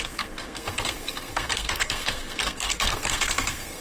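Computer keyboard typing: a quick, irregular run of keystrokes.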